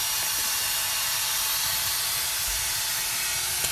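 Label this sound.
hiss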